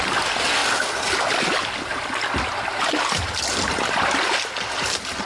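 Water running and splashing in a road culvert, with irregular rustles and knocks as the camera is handled.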